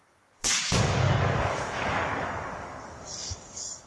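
A suppressed .308 Remington 700 rifle shot, followed a quarter second later by a half-pound Sure Shot exploding target detonating with a heavy boom that echoes and fades over about two and a half seconds.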